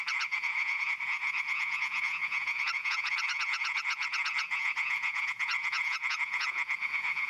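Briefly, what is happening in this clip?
Male European tree frog (Hyla arborea) giving its advertisement call: a fast, unbroken run of pulsed notes.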